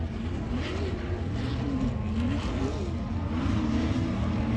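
Off-road race vehicle engines revving, the pitch swelling up and falling back again and again about every second, over a steady low rumble.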